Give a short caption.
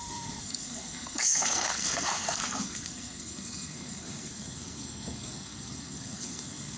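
A monkey splashes in shallow stream water.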